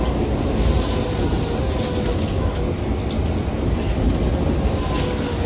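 Tobu Urban Park Line electric commuter train heard from the driver's cab: a steady rumble of wheels on rail with a faint motor whine that slowly falls in pitch as the train slows toward a station. A brief hiss comes and goes in the first half, and there is one sharp tick about three seconds in.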